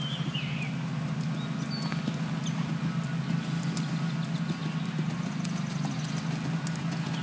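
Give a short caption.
A horse cantering on a sand arena.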